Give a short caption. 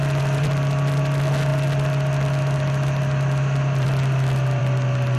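Motorcycle engine running steadily at cruising speed.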